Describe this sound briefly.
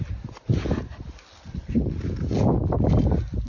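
Knife cutting and gloved hands pulling the hide away from a wild goat's carcass while caping it out: irregular rustling and handling noises.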